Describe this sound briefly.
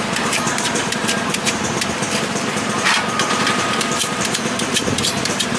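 Large kitchen knife slicing a peeled guava held in the hand, giving many short, crisp cutting clicks as wedges drop into a steel tray. A steady engine hum runs underneath.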